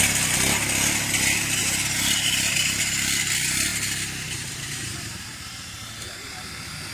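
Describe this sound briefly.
Small ATV (quad bike) engine running as it is ridden around a grass track.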